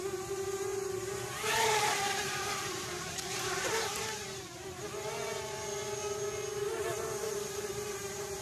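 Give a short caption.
Small quadcopter's electric motors and propellers spinning up and flying, a whining buzz whose pitch rises and falls with the throttle, with a few brief louder surges.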